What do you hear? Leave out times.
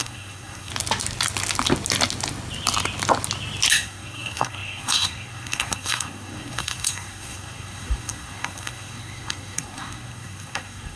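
Sticky, bubbly glue slime squelching and popping irregularly as a hand kneads and pulls it, with scattered short wet clicks.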